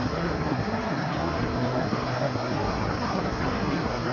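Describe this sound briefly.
Steady outdoor rushing noise with a few faint high chirps.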